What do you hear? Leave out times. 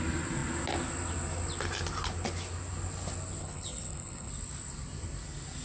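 Steady high-pitched insect chirring.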